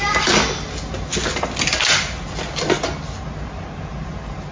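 Three sharp knocks and clicks of kitchen items and cutlery being handled and set down, with smaller taps in between, over a steady low hum.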